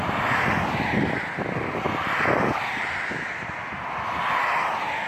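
Wind buffeting the microphone over a steady rushing noise that swells and fades every second or two.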